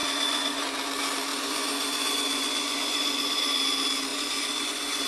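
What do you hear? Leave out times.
Vevor 10-inch bandsaw switched on.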